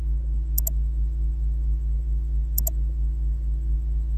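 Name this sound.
computer mouse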